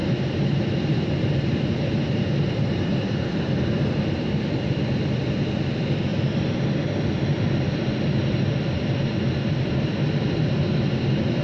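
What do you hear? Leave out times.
Steady cabin noise of a jet airliner in flight, heard from a window seat: the drone of the turbofan engines and rushing air, heaviest in the low end, with a faint high whine over it.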